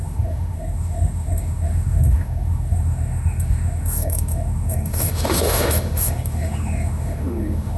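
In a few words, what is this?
fish splash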